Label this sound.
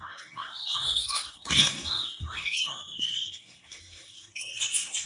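monkey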